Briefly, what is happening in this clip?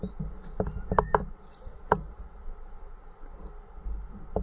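Stand-up paddleboard being paddled: water splashing and dripping from the paddle, with many irregular sharp clicks, over a steady low rumble of water moving against the board.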